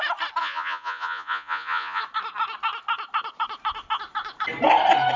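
Two young men laughing helplessly in a rapid run of short ha-ha bursts, several a second. About four and a half seconds in, a louder, fuller voice cuts in.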